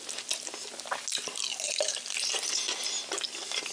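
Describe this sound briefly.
Close-miked chewing and biting of sauce-covered buffalo chicken wings: a steady run of wet mouth clicks and smacks as meat is pulled off the bone.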